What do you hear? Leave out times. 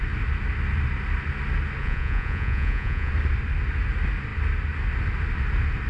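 Motorcycle riding at a steady speed: the engine running evenly under a heavy rumble of wind over the microphone.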